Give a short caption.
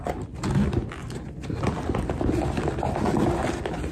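Rustling and small knocks of a wallet being pushed into a Nine West tote bag and shuffled around among its contents, coming in uneven bursts.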